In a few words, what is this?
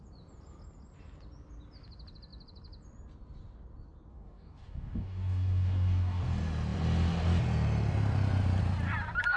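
geese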